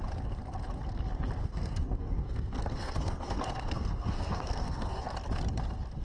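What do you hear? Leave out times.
Mountain bike descending fast on a dirt forest trail: wind rushes over the microphone while the bike rattles and clatters over roots and bumps.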